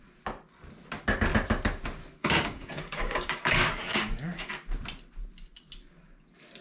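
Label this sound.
forks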